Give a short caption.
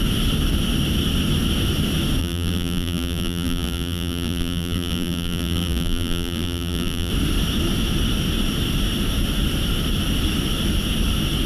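A dense night chorus of frogs from rice paddies, a steady, even din that does not change, over a faint low rumble of background noise.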